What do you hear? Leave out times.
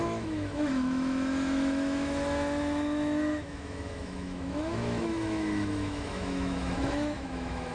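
Ford Capri V6 race car engine heard from inside the cockpit at racing speed. The engine note climbs steadily under acceleration and drops sharply at each gear change, several times over.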